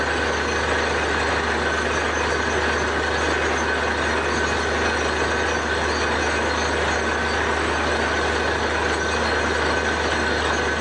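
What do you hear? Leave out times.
Truck-mounted borewell drilling rig running steadily, its engine and compressor unit making a loud, unchanging drone while drilling goes on and muddy water flows from the borehole.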